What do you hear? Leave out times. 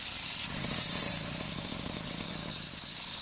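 Engine-driven table circular saw ripping a coconut log into boards: a high, hissing cutting sound over the steady running of the engine.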